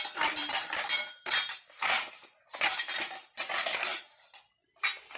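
Metal spoon clattering and scraping against a small stainless steel pot as toy plastic vegetables and fruit are stirred inside it. The clatters come in quick repeated strokes about twice a second, with a brief pause near the end.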